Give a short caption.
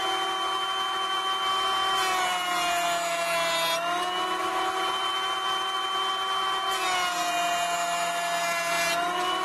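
Nu-Tool bench planer's motor running with a steady high whine.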